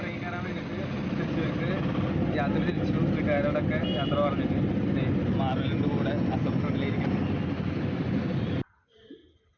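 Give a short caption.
Loud, steady vehicle cabin noise, engine and road rumble, with a man's voice talking over it.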